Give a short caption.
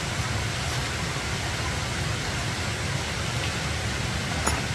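Steady hiss of falling rain, with a few faint ticks.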